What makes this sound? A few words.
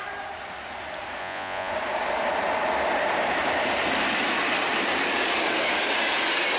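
passenger train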